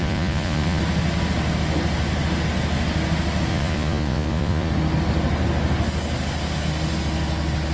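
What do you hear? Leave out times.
Large sawmill band saw running steadily over a deep motor hum while it saws a log on the carriage; the higher sound of the cut grows stronger and fades a few times.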